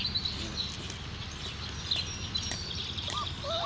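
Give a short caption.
Four-week-old Alaskan Malamute puppies whining and yipping as they play-fight, in short cries that bend up and down in pitch. They come in two spells.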